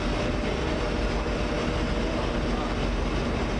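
Steady drone of ship's deck machinery with faint held tones, mixed with rumbling wind noise on the microphone.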